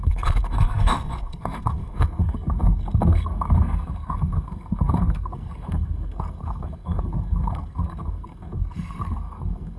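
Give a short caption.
Wind buffeting the camera microphone and water lapping at a kayak's hull.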